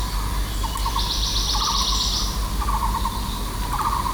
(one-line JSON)
{"title": "水上, 埔里鎮桃米里, Taiwan - in the woods", "date": "2016-04-19 06:45:00", "description": "Bird sounds, in the woods", "latitude": "23.94", "longitude": "120.92", "altitude": "542", "timezone": "Asia/Taipei"}